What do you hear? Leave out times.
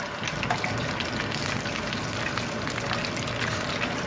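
Battered fish deep-frying in a pot of hot oil: a steady sizzle, thick with fine crackles and pops.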